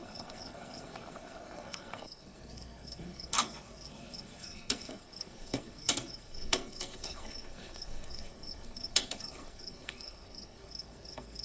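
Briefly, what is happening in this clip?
A metal ladle knocks and clinks a dozen or so times against a stainless steel pot and a ceramic bowl as curry is scooped out and served.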